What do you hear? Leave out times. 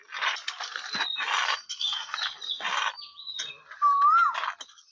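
Roasted peanuts rubbed and crushed by hand against a steel plate to loosen their skins: irregular crunching and rustling strokes.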